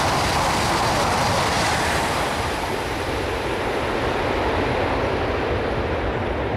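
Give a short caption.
E956 ALFA-X test Shinkansen passing at high speed.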